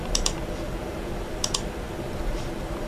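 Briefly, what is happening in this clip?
Computer mouse and keyboard clicks.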